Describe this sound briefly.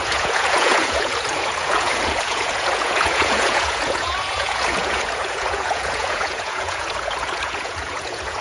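Shallow river water splashing and sloshing as an arm gropes through the water inside a bamboo polo fish trap, feeling for trapped catfish.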